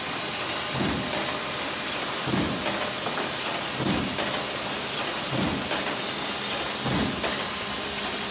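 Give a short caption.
KAMA TS 74 automatic flatbed die cutter running in production.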